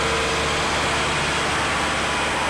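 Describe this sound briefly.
Same Laser 100 tractor's diesel engine working steadily under load while pulling a disc plough through soil.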